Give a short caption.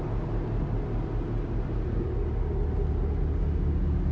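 Steady drone of a cargo ship's engines and machinery while under way: a constant low hum with one strong steady tone.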